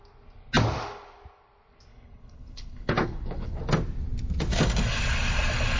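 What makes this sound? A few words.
pistol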